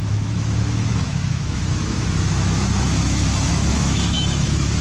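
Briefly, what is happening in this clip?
Steady low rumble of motor traffic running throughout, over a light hiss.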